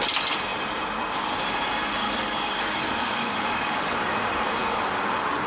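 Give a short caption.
Steady hiss and rumble of a busy street food stall, with two short louder hisses early on.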